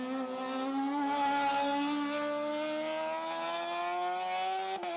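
Race car engine under hard acceleration, its pitch climbing steadily in one long pull after dipping at the start. There is a short break in the sound about four and a half seconds in.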